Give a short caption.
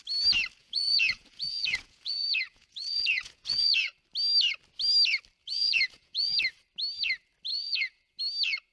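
Golden eagle nestling begging for food.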